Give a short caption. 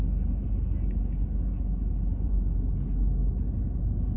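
Steady low rumble of a car's engine idling, heard from inside the cabin, with a few faint small clicks.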